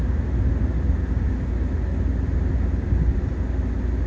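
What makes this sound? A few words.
urban ambience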